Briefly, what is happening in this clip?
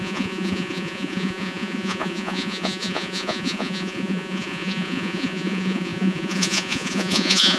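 Marker pen scratching faintly on a paper tracker as a box is coloured in, over a low steady hum.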